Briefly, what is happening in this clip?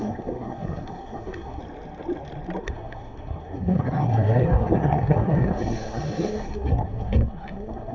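Scuba diver breathing underwater through a regulator.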